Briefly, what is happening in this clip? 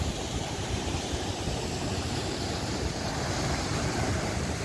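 Wind blowing outdoors, buffeting the microphone in uneven low rumbles over a steady rushing noise.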